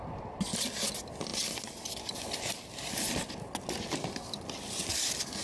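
Cardboard product boxes and packing paper rustling and scraping as boxed figures are handled and pulled out of a large cardboard shipping carton, with several sharp knocks.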